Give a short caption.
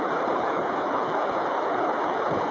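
Fast river water rushing steadily over rocks and through rapids.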